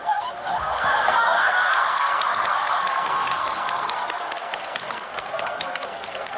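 Live theatre audience applauding and cheering, with many voices calling out and laughing over dense clapping. It is loudest about a second in and slowly dies down.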